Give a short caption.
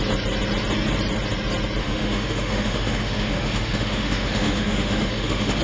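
Porsche 917's air-cooled flat-twelve racing engine idling steadily.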